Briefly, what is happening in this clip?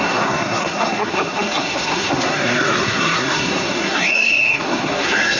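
Electric ride-on toy car driving on concrete, its motor and hard plastic wheels making a steady rumbling run while it rears up in wheelies.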